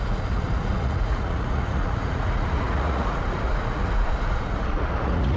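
Steady rushing noise of a Talaria Sting electric dirt bike being ridden: wind on the rider's microphone and tyre noise, with no clear motor tone.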